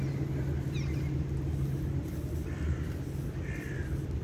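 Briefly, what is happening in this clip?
Steady low rumble of distant city traffic, with a few short higher-pitched calls standing out from it now and then.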